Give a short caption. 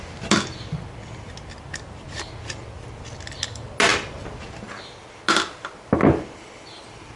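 Scattered light clicks and taps of small tools and metal carburettor parts being handled while the float is taken off the carburettor.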